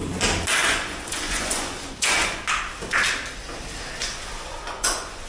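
Shoes scuffing and stepping on a gritty concrete floor, a handful of sharp scrapes and knocks. The two near one second and two seconds in are the loudest.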